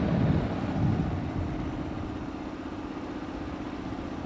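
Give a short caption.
Engine of a slow-moving camera vehicle droning steadily.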